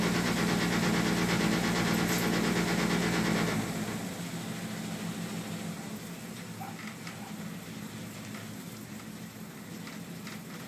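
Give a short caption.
Small passenger ferry's engine heard on board, running steadily at cruising speed.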